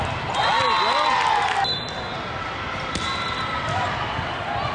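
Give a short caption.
Indoor volleyball rallies in a large, echoing hall: the ball being struck and bouncing on the court, players calling out, over a constant babble of crowd voices.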